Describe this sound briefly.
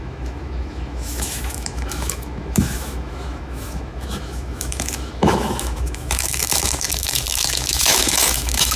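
Topps Chrome baseball card pack wrappers being torn open and crinkled by hand, in bursts of dense crackling.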